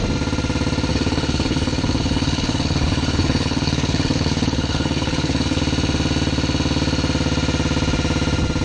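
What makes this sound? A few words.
motorcycle engine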